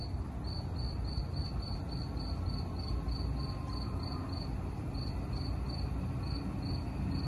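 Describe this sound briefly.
Crickets chirping in a steady, rapid, evenly spaced pulse, high-pitched, over a low steady rumble.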